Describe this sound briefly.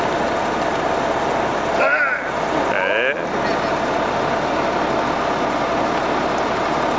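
A parked coach's engine idling steadily.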